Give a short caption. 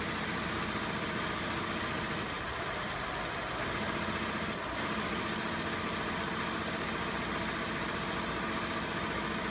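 Fuji CP-7 turret chip shooter running a test circuit board: a few clicks.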